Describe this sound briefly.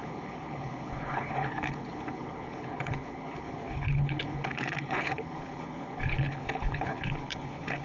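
Underwater knocking and clicking of a GoPro housing on a jig as the rig is jigged and drifts, irregular taps over a low steady hum.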